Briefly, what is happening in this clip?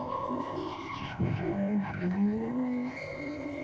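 Drift car engine revving hard as the car slides, its pitch dipping and climbing again several times.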